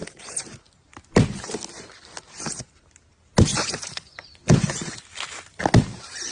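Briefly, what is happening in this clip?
Repeated sharp chopping knocks of a hand tool driven into thick cork bark on a dead cork oak branch to split it away, with light scraping and crunching between blows.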